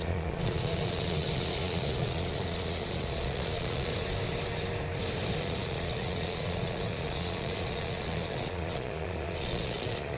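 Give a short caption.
Metal-turning lathe running with a cutting tool turning a bearing bush: a steady hum from the motor and spindle under the rasping scrape of the tool on the spinning metal. The high hiss of the cut drops out for moments a few times.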